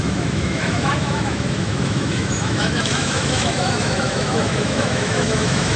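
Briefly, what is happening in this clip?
Busy street ambience: steady road traffic with people talking in the background.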